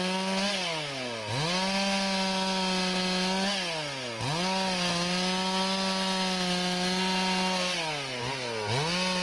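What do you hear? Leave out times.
Stihl MS 382 two-stroke chainsaw ripping a plank lengthwise along the grain, running at high revs in the cut.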